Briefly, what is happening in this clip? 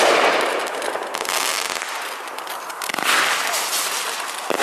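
Consumer aerial fireworks going off.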